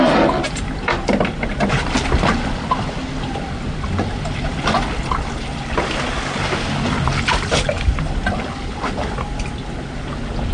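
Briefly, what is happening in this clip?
Wind buffeting the microphone and water slapping against the hull of a drifting boat.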